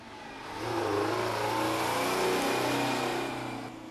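A 1975 White 4000 truck with a non-turbo Detroit 8V71 V8 driving past close by. Its engine note swells about a second in, holds while the truck passes and fades near the end.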